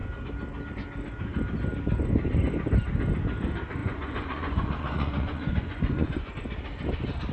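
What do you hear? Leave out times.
Train running on the rails: a steady low rumble with irregular knocking and clatter.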